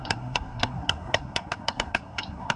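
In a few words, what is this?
practice pad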